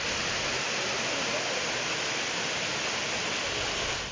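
Waterfall: a steady rush of falling water over rock that fades out near the end.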